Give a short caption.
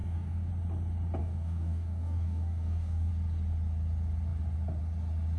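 Heavy diesel engine of construction machinery running steadily with a low drone.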